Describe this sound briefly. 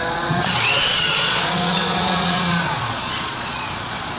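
Servo motors in a 3D-printed robot arm whining as they drive the arm and hand through a scripted move.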